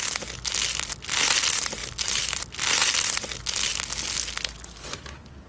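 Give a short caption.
Slime squeezed and kneaded by hand, crackling and popping in quick, irregular bursts.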